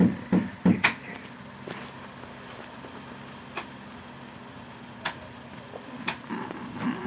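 Low thumping beat, about three a second, that breaks off about half a second in and comes back near the end; in the gap there is only a faint hum and a few sharp clicks.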